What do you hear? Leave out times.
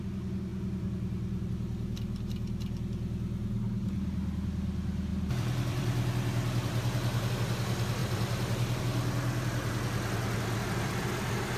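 Nissan 240SX's KA24DE four-cylinder engine running in neutral.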